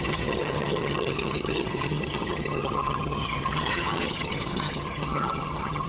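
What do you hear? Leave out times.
Hot liquid agar-agar poured from a pan through a stainless-steel mesh strainer into a pot, splashing and trickling.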